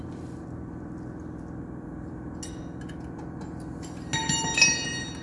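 Steel drum-brake hardware clinking and ringing near the end, as the shoe's hold-down pin and lock washer are handled and fitted, over a steady low hum.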